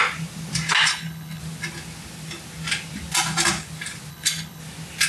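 A handful of faint, scattered clicks and rustles: a fan's power cable and its plastic Molex adapter being handled and routed inside an open metal computer case.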